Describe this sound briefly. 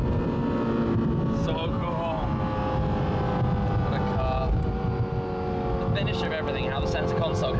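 Lexus LFA's 4.8-litre V10, heard from inside the cabin, revving up through a gear under acceleration.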